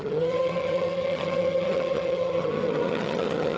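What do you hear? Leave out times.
DB class 01.10 steam locomotive 01 1066 passing at speed with its train: loud exhaust and running gear that drop in pitch as it goes by.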